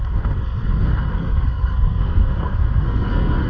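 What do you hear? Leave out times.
Jeep driving slowly over a rough dirt road: a steady low rumble of engine and tyres, with wind buffeting the outside-mounted microphone and scattered knocks and rattles over the bumps.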